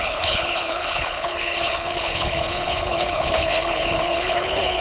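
Radio-controlled scale Land Rover model crawling slowly over grass, giving a steady hum that wavers only slightly in pitch.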